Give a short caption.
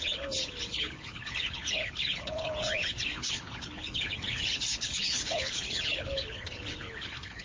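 Budgerigars chattering: a dense, continuous chirping warble with short squawks mixed in.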